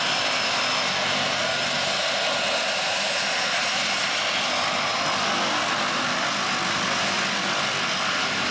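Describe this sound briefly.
de Havilland Canada DHC-6 Twin Otter's twin Pratt & Whitney PT6A turboprop engines running as it taxis close by. A loud, steady propeller drone with a high, steady turbine whine over it.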